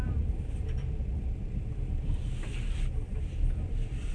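Steady low rumble of a moving passenger train heard from inside the carriage, with a few light clicks about half a second in and a brief hiss around two and a half seconds in.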